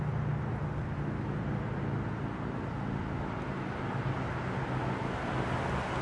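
1969 Ford Thunderbird with its 429 V8 driving along the road toward the microphone, engine running steadily with tyre and road noise.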